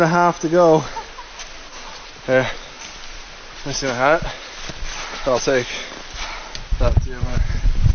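A person's voice making short wordless sounds, its pitch bending up and down. Low bumping and rumbling begins about six and a half seconds in as the camera is jostled.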